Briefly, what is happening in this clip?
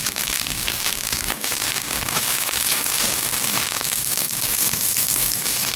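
Flip sequins on a small sequin star being rubbed and brushed with fingertips: a dense, continuous run of tiny clicks and crinkly scratching.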